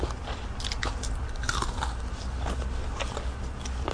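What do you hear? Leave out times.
Crunching bites and chewing of breaded fried calamari: irregular crisp crackles.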